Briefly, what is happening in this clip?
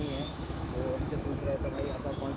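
Riding a motorbike or scooter along a highway: steady engine, wind and road noise, with indistinct voices over it.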